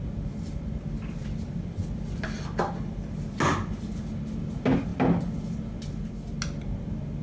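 A spoon tapping against a small bowl as a spoonful of cornflour is knocked into the sauce: about five sharp taps, the loudest about three and a half seconds in, then two close together about a second later.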